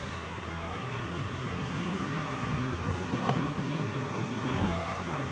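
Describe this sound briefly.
Motor vehicle noise.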